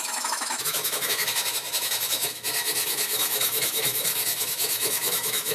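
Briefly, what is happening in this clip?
A hand-held abrasive tool scraped rapidly back and forth along a thin wooden strip clamped in a vise, a dense rasping sound.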